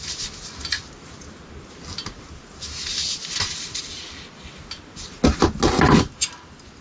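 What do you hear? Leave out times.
Handling of fabric and pattern paper on a cutting table, with soft rustling, broken by sharp knocks of heavy round pattern weights being set down on the table.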